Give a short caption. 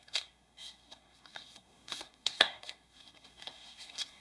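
A deck of tarot cards being shuffled by hand.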